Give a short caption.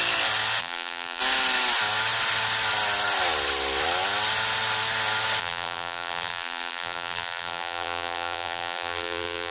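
Chainsaw running under load in an Alaskan chainsaw mill, ripping lengthwise through a large ash log.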